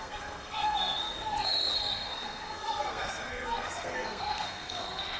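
Wrestling shoes squeaking again and again on the mats, mixed with voices around the hall. A high steady tone sounds twice, each for about a second.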